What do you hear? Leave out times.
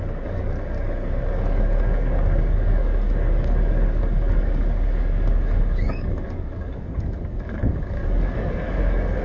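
1979 Land Rover Series 3 109-inch running as it drives along, its engine and road noise mixed with wind buffeting the bonnet-mounted camera's microphone.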